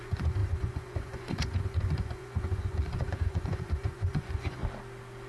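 Typing on a computer keyboard: a quick, uneven run of keystrokes, with one louder key click about one and a half seconds in.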